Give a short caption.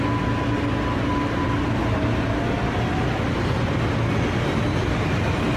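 Interior running noise of an R143 subway car on the move.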